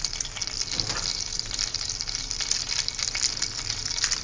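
Butter sizzling in a pan on the stove: a steady, crackling hiss.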